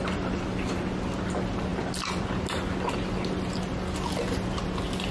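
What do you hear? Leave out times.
A person chewing food close to the microphone, with scattered soft clicks and mouth sounds.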